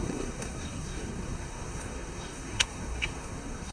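Domestic long-haired cat purring steadily, with two sharp clicks near the end. The sound cuts out just before the end.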